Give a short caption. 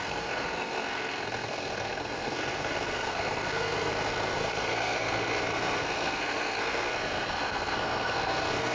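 Tomos Bullet moped's small two-stroke single-cylinder engine running at low speed as it rides along.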